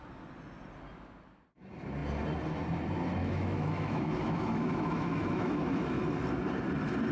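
Tosaden streetcar running along its street track, with street traffic around it. The sound fades and drops out for an instant about one and a half seconds in, then a steady rumble holds.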